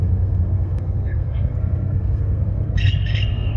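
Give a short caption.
Birds chirping in short calls over a steady low rumble that slowly grows louder: the diesel locomotives of an approaching freight train, heard from a distance.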